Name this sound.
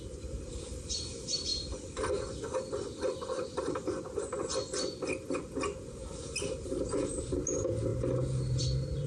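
handling noise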